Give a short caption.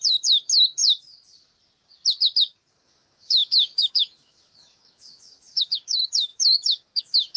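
White-eye (pleci) singing.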